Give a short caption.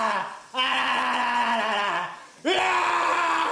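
A person's voice giving a string of loud monster screams for a puppet, five drawn-out calls with short breaths between, several sliding down in pitch as they end.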